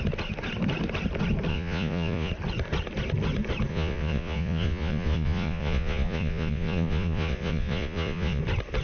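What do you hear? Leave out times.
Wind gusting on the microphone and scattered handling knocks.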